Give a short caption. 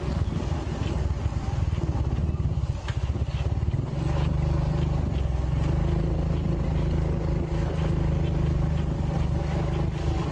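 Motorcycle engine running steadily while riding on a dirt road, with wind rushing over the microphone. The engine's steady note thins out briefly a couple of times.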